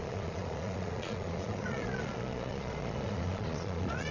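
Car ferry's engine running with a steady low rumble. A click comes about a second in, and two short high calls sound over it: a falling one about two seconds in and a rising-then-falling one near the end.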